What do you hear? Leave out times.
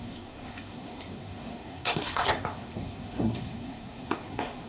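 Serving spoon clicking against a steel cooking pot as spoonfuls of wet beef korma are dropped onto a layer of boiled rice.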